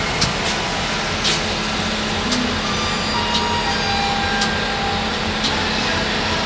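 Steady low machinery drone inside a diesel locomotive cab before its main engine is started, with a few faint high clicks scattered through it.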